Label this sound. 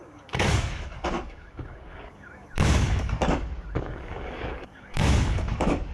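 artillery gun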